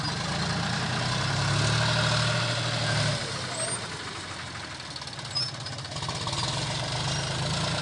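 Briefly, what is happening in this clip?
Diesel engine of a John Deere tractor with a Dabasiya front loader running and revving up in several long swells as the loader lifts and dumps soil, with a couple of short clunks between them.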